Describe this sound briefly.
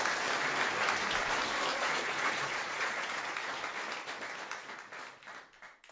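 Audience applauding.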